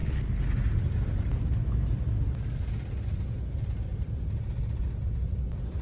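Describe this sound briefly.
Cabin noise inside an Airbus A380 climbing just after takeoff.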